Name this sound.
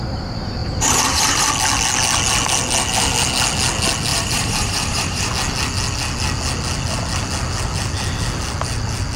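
wind-up toy motor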